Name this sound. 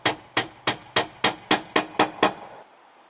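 hammer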